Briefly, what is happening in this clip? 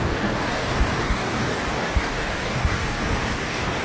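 A mountain stream rushing over rocks as a steady wash of water noise, with wind buffeting the microphone in short low thumps.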